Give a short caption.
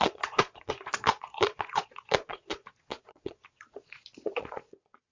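Close-miked chewing of crunchy kimchi, a dense run of wet crunches and clicks.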